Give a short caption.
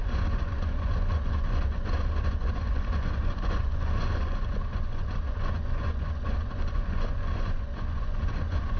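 Motorcycle cruising at a steady speed of about 55 km/h, its engine holding a steady hum under a heavy low rumble of wind on the microphone.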